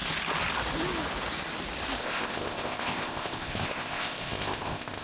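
Skis sliding and scraping over snow, a steady hiss that is loudest in about the first second.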